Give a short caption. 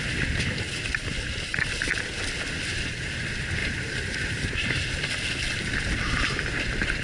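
Mountain bikes rolling along a dirt trail strewn with dry leaves: a steady thin hiss of tyres and air, broken by frequent small clicks and rattles as the bikes go over bumps.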